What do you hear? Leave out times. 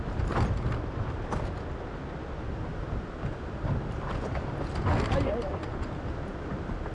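Honda 125 motorcycle's single-cylinder engine running as it rides a rough track, under an uneven rumble of wind on the microphone, with a few brief knocks.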